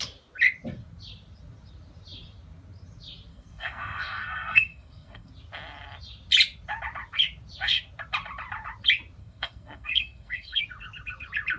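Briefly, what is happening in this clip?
Budgerigar chirps and warbling: a stream of short, sharp chirps broken by stretches of fast chatter.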